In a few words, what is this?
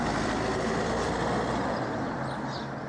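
vehicle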